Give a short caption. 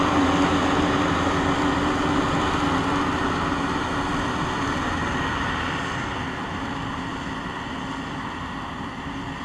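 Yanmar YH850 crawler combine harvester's diesel engine running steadily, growing fainter as the machine drives away.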